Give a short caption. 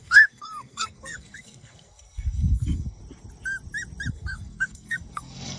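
Goldendoodle puppies yipping.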